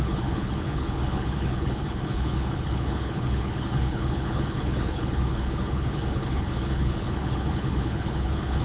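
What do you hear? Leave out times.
Twin diesel engines of a 43 ft Albin trunk-cabin trawler running steadily underway, heard from inside the cabin as a steady low drone.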